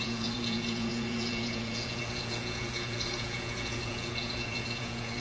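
Electric refrigeration vacuum pump running with a steady, unchanging motor hum.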